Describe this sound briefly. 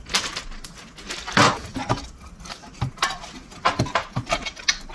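Irregular clicks, knocks and clatter of hands handling parts on a sheet-metal workbench while the plastic recoil starter housing is worked off a Predator 212 engine.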